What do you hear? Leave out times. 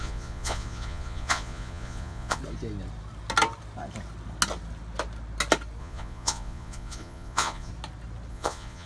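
Metal spatula stirring duck meat in a steel wok, with a dozen or so irregular sharp clinks and scrapes of the spatula against the wok over a low sizzle of frying. A low steady hum runs underneath.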